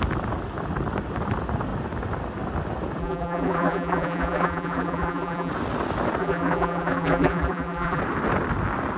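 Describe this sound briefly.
Wind buffeting the microphone over the steady road noise of a Mitsubishi Triton pickup driving at road speed.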